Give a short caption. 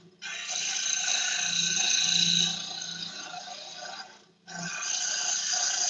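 Wood lathe motor humming steadily while a turning gouge, rolled on its side and used like a skew chisel, takes two slicing cuts on a spinning spindle blank.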